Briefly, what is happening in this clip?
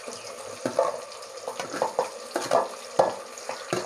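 Sliced onions sizzling in hot oil and ghee in an aluminium pressure cooker.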